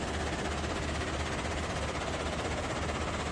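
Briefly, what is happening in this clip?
A mobile rock-crushing and screening plant, a McCloskey R155 vibrating screener and a Lippmann impact crusher, running under load on lime rock. It makes a loud, steady, dense clatter of stone over a constant low machine hum.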